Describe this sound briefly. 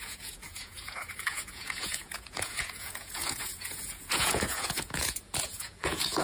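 Paper shopping bag and its ribbon being handled and untied.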